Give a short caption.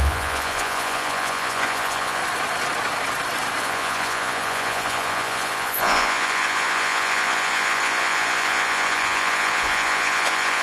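Vertical milling machine running with an end mill slotting a metal block held in a machine vise. The cutting noise comes and goes in passes.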